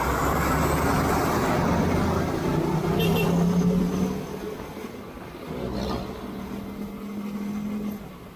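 Motorcycle under way: a steady engine hum under wind and road noise, louder for the first four seconds, then easing off.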